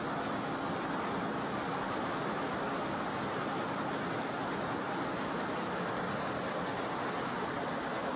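Needle punching machine of a nonwoven line running, needling a felt batt as it feeds through: a loud, steady machine noise with no distinct beats or pauses.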